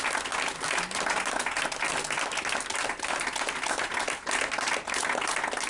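Audience clapping, a dense, steady run of many hand claps.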